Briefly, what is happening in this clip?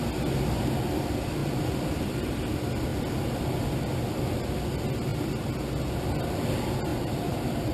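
Steady rush of air streaming over a glider's canopy in flight, heard from inside the cockpit.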